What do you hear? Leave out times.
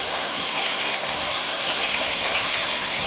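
Steady rushing hiss of flowing river water.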